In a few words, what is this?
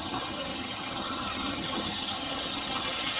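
steam locomotive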